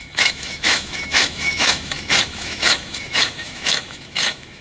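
A hand sickle (arit) cutting low grass and ground cover close to the soil, stroke after stroke in a steady rhythm of about two short rasping cuts a second, nine in all.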